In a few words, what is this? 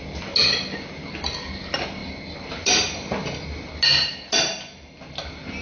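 cutlery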